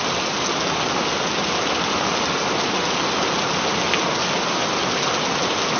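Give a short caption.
Steady, continuous rain: an even hiss of many drops, with a few faint separate drop taps now and then.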